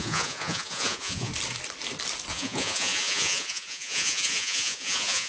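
Small plastic bags of diamond painting drills crinkling and crackling as they are handled and packed, with many small ticks of the resin drills shifting inside.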